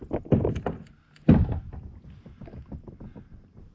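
Knocks and thumps on a fishing kayak's hull as tackle is handled, two louder thumps about half a second and one and a half seconds in, with small clicks and rattles between.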